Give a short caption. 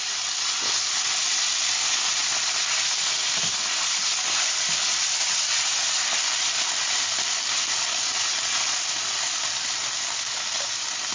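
Chopped calabresa sausage, onion and herbs sizzling steadily in a hot frying pan while a spatula stirs them, with a few light knocks of the spatula against the pan.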